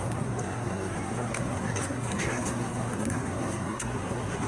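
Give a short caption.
A steady low hum with faint, scattered clicks and taps.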